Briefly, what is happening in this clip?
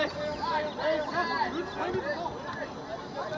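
Several voices overlapping in short calls and shouts across a soccer field.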